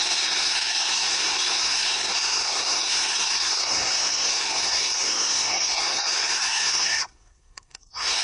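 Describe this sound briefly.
Worx WG322 20V cordless electric chainsaw with a 10-inch bar cutting into a thick log.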